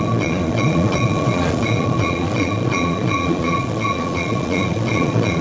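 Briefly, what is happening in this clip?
Inside the cab of an EMD GP38 diesel-electric locomotive under way: its two-stroke 16-cylinder diesel engine runs steadily under the rumble of the wheels on the rails.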